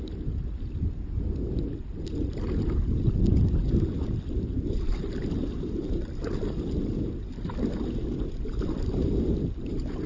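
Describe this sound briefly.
Water sloshing and gurgling around a kayak on a lake, with a deep wind rumble on the microphone and small irregular splashes.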